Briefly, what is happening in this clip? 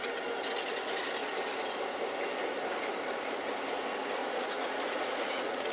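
A consist of diesel road-switcher locomotives rolling slowly past on curved track, their wheel flanges squealing against the rail in several steady high tones over the running noise of the units.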